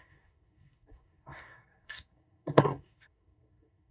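Scissors being handled and snipping at a piece of foam rubber: a few short scrapes and clicks, the loudest about three seconds in.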